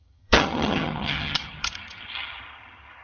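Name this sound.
rifle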